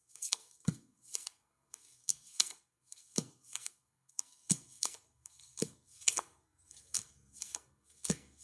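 Tarot cards being flipped over and laid down on a table: an irregular string of sharp snaps and taps, about two a second.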